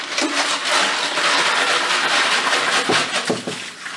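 Wet 5.56 brass cases rattling as they are tipped out of a Frankford Arsenal tumbler drum into a sifter: a rapid series of sharp metallic clicks over rushing, splashing water.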